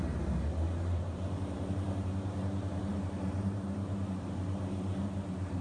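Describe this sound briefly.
Cabin noise of a de Havilland Canada DHC-6 Twin Otter's turboprop engines and propellers during landing.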